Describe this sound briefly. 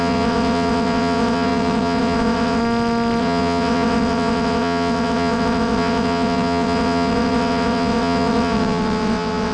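Brushless outrunner electric motor and propeller of a flying-wing model aircraft, running steadily.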